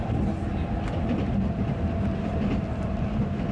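JR 185 series electric train running, heard from inside the passenger car: a steady rumble of wheels and traction motors with a faint steady whine, and scattered clicks as the wheels cross rail joints and points.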